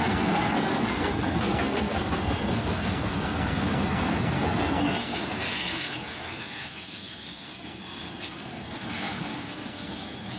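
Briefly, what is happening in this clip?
Intermodal freight cars (double-stack well cars and trailer-carrying spine cars) rolling past at trackside with a steady rumble and clatter of wheels on rail. Brief high-pitched squeals come now and again, a few times through the passage.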